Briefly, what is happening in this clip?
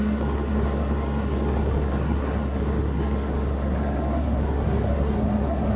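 City bus running, heard from inside the passenger cabin: a steady engine drone with road rumble.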